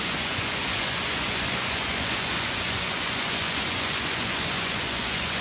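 Tall waterfall plunging into a pool: a steady, even rush of falling water with no break or change.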